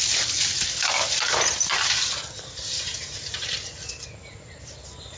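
Crackling rustle of dry reed and grass stalks close to the microphone, with a few sharp cracks in the first two seconds. It fades to a faint background after about two and a half seconds.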